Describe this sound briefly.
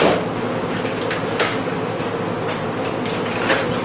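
Steady buzzing of a mass of honey bees around an exposed hive, with several sharp knocks over it.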